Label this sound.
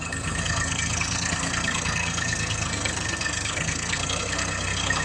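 tractor engine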